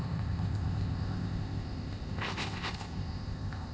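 A steady low hum inside a car cabin, with a brief crinkle of a paper food wrapper about two and a half seconds in.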